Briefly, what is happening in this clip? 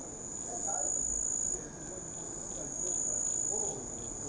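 A chorus of night insects, crickets by its sound, chirring in one steady, high-pitched trill.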